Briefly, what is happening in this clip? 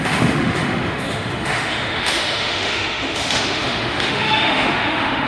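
Ball hockey game play: sticks and ball knocking and thudding.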